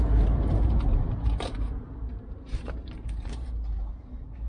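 Handling new brake pads: a rustling of packaging and gloves, then a few sharp clicks and scrapes as the metal-backed pads are handled and one is set down on gravel.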